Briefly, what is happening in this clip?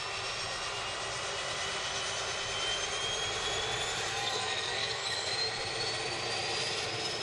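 Quest Kodiak 100's Pratt & Whitney PT6A-34 turboprop starting up.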